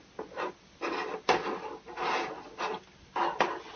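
Several soft, irregular rubbing and scraping strokes of a computer mouse being slid across a desk surface while navigating a security DVR's menu.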